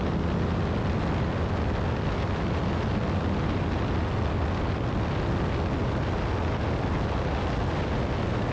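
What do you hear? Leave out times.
Piper Pawnee towplane's engine and propeller running steadily at high power while towing a glider, with a deep, even drone and wind noise.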